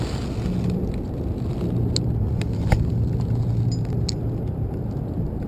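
Steady low rumble of wind on the microphone while a spinning rod is cast and reeled, with a few sharp clicks from the spinning reel around the middle.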